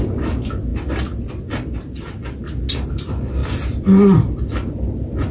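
Two people eating sticky rice with chopsticks: soft chewing and wet mouth clicks with small taps throughout, and a brief hummed "mm" a little past three and a half seconds in.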